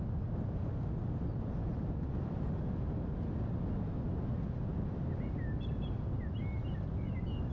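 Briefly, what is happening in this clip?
Steady low rumble of a moving car's engine and tyres on the road, heard from inside the car.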